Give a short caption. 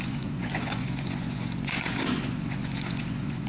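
Plastic courier mailer bag crinkling and tearing as it is ripped open by hand: scattered crackles and rustles.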